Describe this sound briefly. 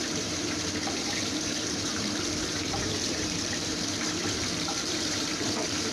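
Shrimp frying in hot mustard oil in a nonstick pan: a steady sizzle with scattered small pops of spattering oil.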